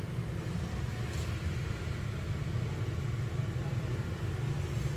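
Steady low rumble of motorbike traffic and street noise.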